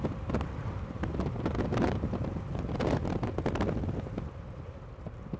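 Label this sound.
wind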